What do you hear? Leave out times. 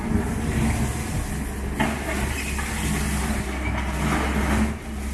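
Doosan DX140W wheeled excavator's diesel engine running steadily while its bucket breaks up and drags demolition rubble, with crunching and clattering debris.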